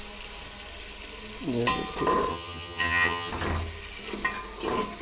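Chicken sizzling in oil with fried onions in a cooking pot, with a steady frying hiss. From about two seconds in, a spoon stirs the chicken, scraping and clinking against the metal pot about six times.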